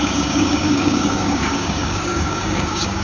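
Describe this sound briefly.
Steady hum of an idling engine over a light hiss.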